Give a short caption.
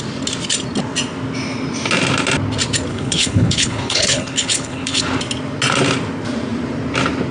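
Clicks and taps from a plastic mooncake mould being handled.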